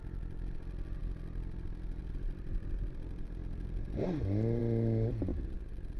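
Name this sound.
motorcycle engine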